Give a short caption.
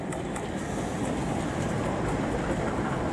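KT4UA "VinWay" articulated tram passing by on its rails.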